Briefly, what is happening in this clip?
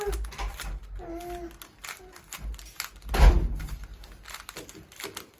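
Plastic Rubik's cube being turned by hand, its layers clicking in quick, irregular turns.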